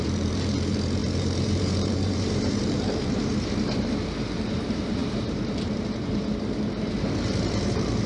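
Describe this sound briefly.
Scania K270 IB bus engine running under way, heard from inside the bus, its low drone steady with a few shifts in pitch as the bus changes speed.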